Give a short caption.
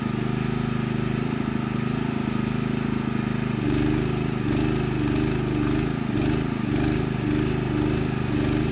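Small portable petrol generator running steadily.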